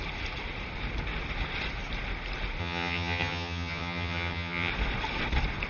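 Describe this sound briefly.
Sea kayak paddled through choppy water in a strong breeze: wind buffeting the microphone, small waves slapping against the hull and paddle blades dipping.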